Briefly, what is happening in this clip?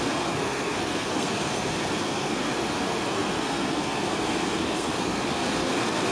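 Fast-flowing river rushing over rocks: a steady, unbroken sound of water.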